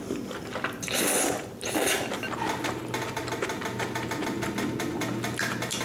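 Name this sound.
slurping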